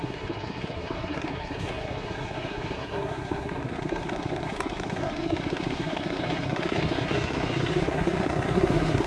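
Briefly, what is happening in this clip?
Class 24 diesel locomotive working hard as it pulls a passenger train away, its Sulzer six-cylinder engine note growing louder as it approaches and passes.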